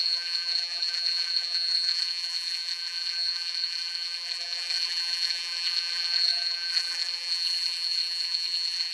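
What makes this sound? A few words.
grinder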